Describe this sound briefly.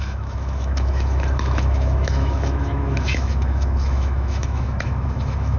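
Pickleball paddles hitting the hard plastic ball in a doubles rally.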